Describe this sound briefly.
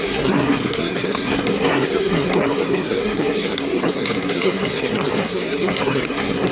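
Bicycle riding on a path: tyres rolling over the surface with frequent small rattles and clicks from bumps, a steady hum underneath, and some wind on the microphone.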